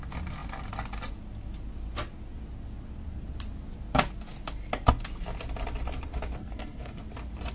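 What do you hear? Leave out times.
Small screwdriver undoing screws in a plastic laptop bottom panel: faint stretches of fine rapid ticking and scraping as the screws turn, broken by scattered sharp clicks of the tool against the plastic.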